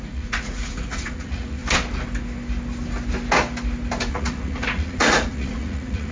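Refrigerator door opened and things moved about inside it: three sharp knocks a second or two apart and a few fainter clicks, over a steady hum.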